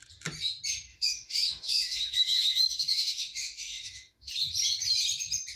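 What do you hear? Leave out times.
Small songbirds chirping and twittering rapidly and high-pitched, in long runs broken by brief pauses.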